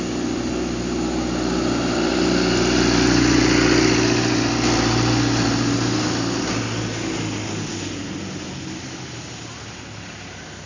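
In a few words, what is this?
vehicle engine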